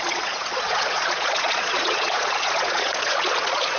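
Stream water running steadily, a trickling, bubbling rush with many small fine ticks.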